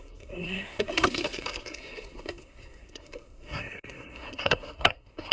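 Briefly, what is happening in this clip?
Handling noise as a furry wolf puppet is picked up and moved about.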